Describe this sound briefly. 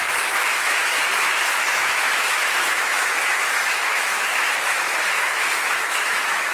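Audience applauding.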